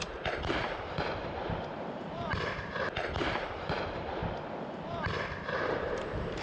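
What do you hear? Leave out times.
Shotguns firing on a driven pheasant shoot.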